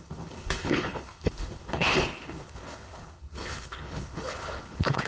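Scattered knocks and rustling, the loudest knock about two seconds in, with a few sharp clicks near the end.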